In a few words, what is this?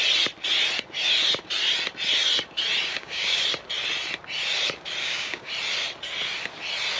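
air pump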